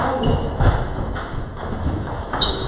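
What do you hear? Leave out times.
Table tennis rally.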